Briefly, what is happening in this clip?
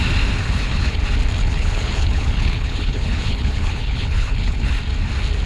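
Wind rushing over the microphone of a camera riding on a road bike during a fast downhill descent: a loud, steady, deep rumble of buffeting air with a hiss above it.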